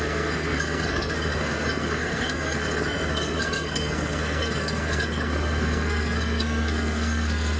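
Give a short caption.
Tractor engine running steadily under load while driving a Seppi rotary tiller that grinds hard-packed gravel on a road bed, with stones rattling through the rotor.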